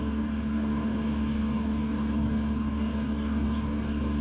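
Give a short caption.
Piston engine and propeller of a single-engine light airplane, heard from inside the cockpit: a loud, steady drone in level cruise, with no change in pitch or level.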